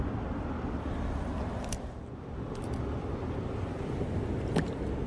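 Steady rush of river water with wind buffeting the microphone, and one short sharp click near the end.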